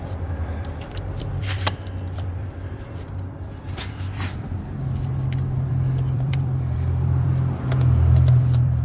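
A low steady hum that grows louder about halfway through, with scattered light plastic clicks and rubs as fingers work the plug onto a Toyota Prius's Denso mass airflow sensor.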